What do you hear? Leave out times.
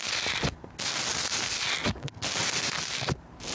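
A metal spoon stirring and pressing foamy, bubble-filled slime in a plastic tub: the small air bubbles crackle and pop in repeated strokes with short breaks.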